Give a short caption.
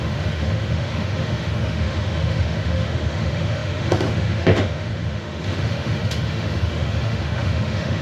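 A steady low rumble from a wok cooking on a gas stove.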